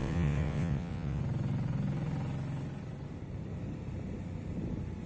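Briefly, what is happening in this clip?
Motorcycle engine running steadily while riding along a road.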